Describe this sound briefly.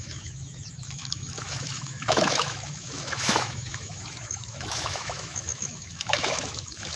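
Water splashing and sloshing at the edge of a reservoir bank as hands work in the shallow water.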